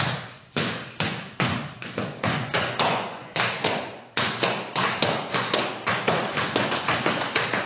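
Tap shoes striking a studio floor in a percussive dance rhythm: spaced, accented strikes at first, then quicker, denser tapping from about five seconds in.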